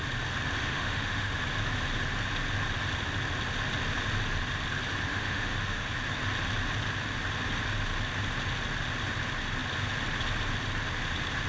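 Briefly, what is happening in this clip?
Light propeller airplane's engine and propeller droning steadily in flight, with no change in pitch or level.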